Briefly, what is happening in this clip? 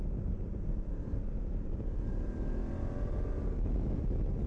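Honda Africa Twin DCT's parallel-twin engine running on the road under load, its pitch rising and falling several times as the bike accelerates and changes gear, over a steady rush of wind on the microphone.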